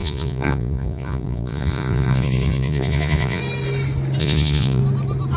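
Curly-coated Mangalica pigs squealing and grunting as they crowd in to eat, with several short bouts of high, raspy squeals, over a steady low hum.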